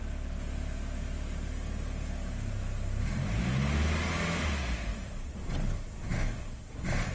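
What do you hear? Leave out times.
1999 VW Passat's 1.8-litre turbo four-cylinder engine idling.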